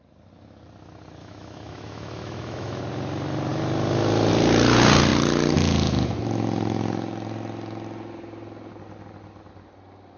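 Motorcycle engine passing by. It grows louder as it approaches, passes about five seconds in with a change in pitch, then fades away into the distance.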